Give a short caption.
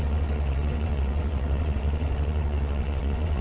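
Cat D11T bulldozer's C32 V12 diesel engine idling steadily, a low rumble heard inside the cab.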